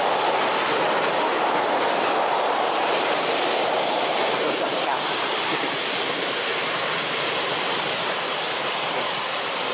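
Steady rushing noise that swells over the first few seconds, then eases off and holds at a lower level.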